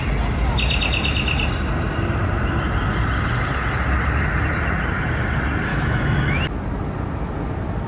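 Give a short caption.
Outdoor garden ambience: a steady low rumble with indistinct voices and birds chirping now and then.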